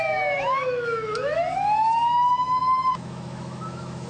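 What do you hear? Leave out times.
Fire truck siren wailing, its pitch falling slowly.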